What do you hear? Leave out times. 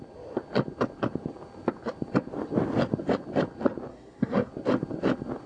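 Kitchen knife chopping red onion on a wooden cutting board.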